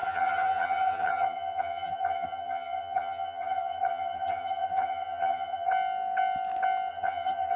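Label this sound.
crossing bell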